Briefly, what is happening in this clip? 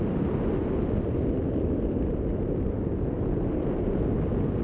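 Loud, steady wind rush buffeting the camera microphone in the airflow of a tandem paraglider in flight.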